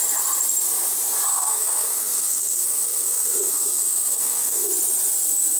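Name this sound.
insects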